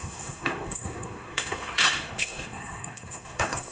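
Coriander seeds tipped from a plate into a small dry aluminium pan, then a metal spoon clinking and scraping against the pan as the seeds are stirred to dry-roast, with a quick run of clinks near the end.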